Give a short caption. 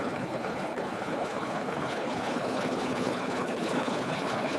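Diesel engine of a BR Class 14 diesel-hydraulic shunter, a Paxman Ventura V6, running steadily as the locomotive moves slowly past.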